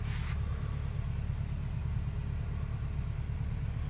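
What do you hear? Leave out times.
Steady low rumble of outdoor background noise, with a faint hiss above it and no distinct event.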